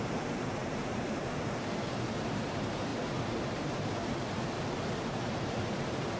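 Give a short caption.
Ryuzu Falls, a cascade waterfall, sending white water down over rocks in a loud, steady rush.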